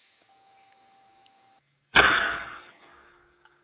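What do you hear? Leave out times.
Daystate Red Wolf .177 HP PCP air rifle firing.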